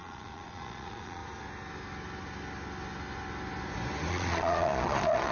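Mahindra Bolero and Thar engines straining against each other in a tow-rope tug-of-war. The engine noise builds slowly, then about four seconds in it turns loud and rough with a wavering whine, as the vehicles pull under full load.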